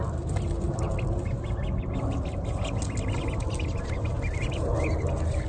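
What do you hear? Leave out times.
A flock of young Pekin, golden and Blue Swedish ducklings peeping and calling as they waddle and forage, with scratching and rustling in the wood shavings underfoot.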